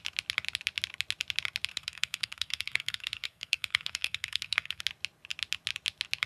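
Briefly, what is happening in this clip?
Continuous fast typing on a Matrix 6XV 3.0 Corsa mechanical keyboard with lubed Geonworks Black switches, an aluminium plate, GMK keycaps and no foam.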